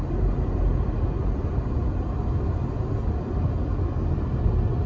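Steady low rumble of a car driving on town streets, heard from inside the cabin: engine and tyre noise with no distinct events.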